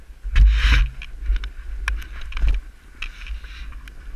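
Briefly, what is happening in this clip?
Wind rumbling on a body-mounted camera's microphone as a rider descends through deep powder snow.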